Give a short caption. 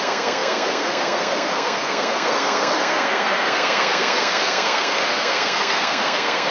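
Akiu Falls plunging into its pool, with the river rushing over rocks below it.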